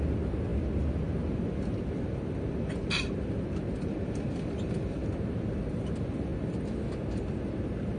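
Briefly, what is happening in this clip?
Steady low cabin noise of an Airbus A320-family airliner's jet engines and rushing airflow during the climb after takeoff, heard from inside the cabin.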